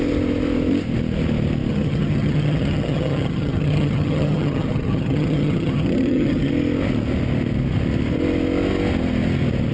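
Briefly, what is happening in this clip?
Enduro dirt bike engine heard close up from the bike being ridden, its revs rising and falling over and over as it rides a rough, rocky dirt track.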